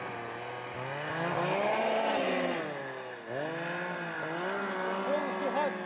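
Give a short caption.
Snowmobile engine running under throttle as it pulls away through powder.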